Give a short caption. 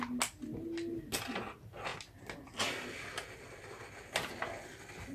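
Irregular light clicks and taps with rustling from hand work at a window frame, and a fleece sleeve brushing close to the microphone.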